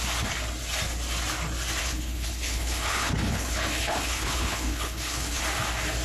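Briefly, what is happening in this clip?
Gloved hands kneading cubed raw beef with spices and oil in a glass bowl: faint squishing and rustling of plastic gloves against the meat.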